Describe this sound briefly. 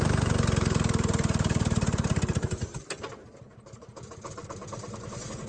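Detroit Diesel 2-71 two-cylinder two-stroke diesel in an Allis-Chalmers HD5 bulldozer, running steadily under load.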